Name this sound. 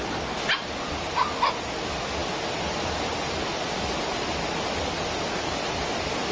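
puppy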